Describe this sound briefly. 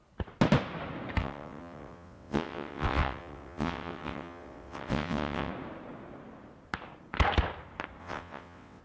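Fireworks display.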